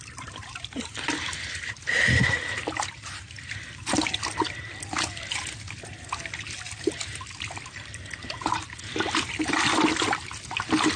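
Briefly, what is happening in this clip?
Water splashing and sloshing in a plastic bucket scooped full of pond water and holding live fish. The splashes are irregular.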